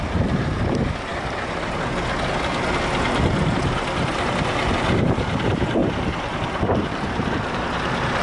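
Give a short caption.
Scania R730's 16-litre V8 diesel idling steadily.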